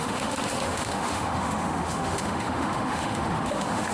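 Seawater washing and trickling among shoreline rocks, a steady wash with a few faint ticks.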